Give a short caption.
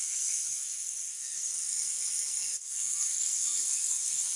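A steady high-pitched hiss.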